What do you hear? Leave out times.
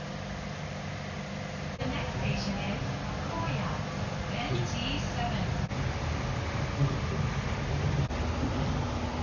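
Nippori-Toneri Liner, a rubber-tyred automated guideway train, running along its elevated guideway, heard from inside the front of the car: a steady low running hum with level motor tones.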